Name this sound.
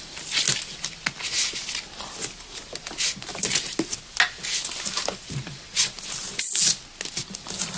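tape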